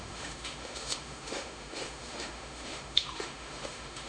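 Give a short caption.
Eating sounds: chewing of boneless chicken feet and cucumber, broken by irregular sharp clicks and crunches from bites and wooden chopsticks on the bowl.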